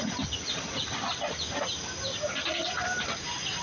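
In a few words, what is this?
chicken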